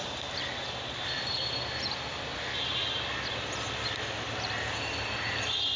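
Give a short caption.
Diesel locomotive hauling a passenger train on an approach, its engine giving a steady low rumble.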